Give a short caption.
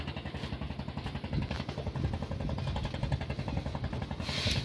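Fishing boat's diesel engine running steadily with a fast, even chugging.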